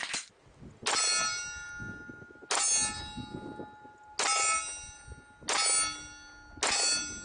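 Five shots from an Arex Delta 9mm pistol, fired at a slow, even pace about a second and a half apart. Each shot is followed by a lingering metallic ring.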